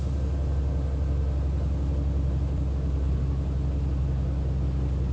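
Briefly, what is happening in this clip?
City transit bus heard from inside the cabin while under way.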